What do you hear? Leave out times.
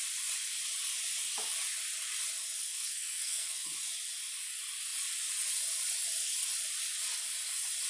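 Beef rib meat sizzling steadily on a hot iron griddle plate, a constant loud hiss.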